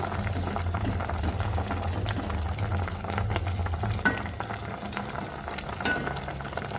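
Smoked fish stew simmering and crackling in a metal pot while a wooden spoon stirs it, with small scrapes and knocks against the pot. A brief high hiss at the very start.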